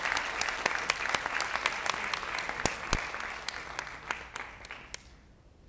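Audience applauding in a lecture hall, dense clapping that thins out and stops about four and a half seconds in, leaving quiet room tone.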